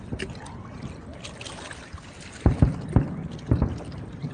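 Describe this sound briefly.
Aerial fireworks shells going off, a string of sharp booms, some in quick clusters.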